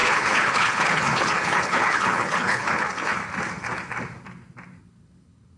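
Audience applauding, the clapping thinning out over the second half and dying away with a few last claps about four and a half seconds in.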